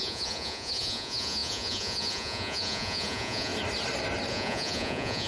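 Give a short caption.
A thick pot of haleem cooking as a metal ladle stirs it, with a steady run of short, high, chirp-like ticks throughout.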